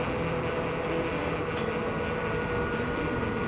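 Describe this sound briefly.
Eachine Tyro 129 FPV quadcopter's brushless motors whining at a steady pitch, under heavy wind rumble.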